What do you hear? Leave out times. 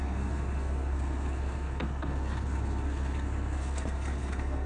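Fishing boat's engine running with a steady low drone.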